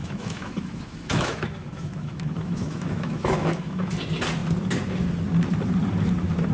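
Steady low machine hum in an enclosed jet bridge, with light footsteps on its carpeted floor and two brief louder rustling knocks, one about a second in and one halfway through.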